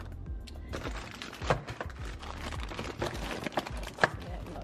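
Plastic snack wrappers crinkling, with small knocks as packets are pushed into a clear plastic organiser bin. Two sharper clicks stand out, one a little under two seconds in and a louder one near the end.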